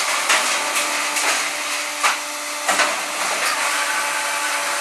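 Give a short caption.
A firewood processor (saw-splitter) running, with a steady hum from its drive.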